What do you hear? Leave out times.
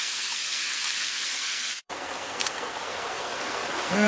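Shallow stream flowing.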